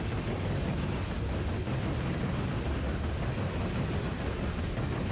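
Loaded coal cars of a CSX freight train rolling past close by: a steady, heavy rumble of steel wheels on the rails, with a few faint clicks.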